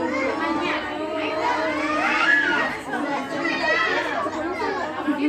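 Several young children's voices chattering and calling out over one another, without a break.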